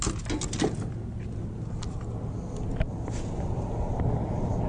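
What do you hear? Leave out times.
Fishing rods and gear clatter as a rod is pulled from a utility vehicle's cargo bed.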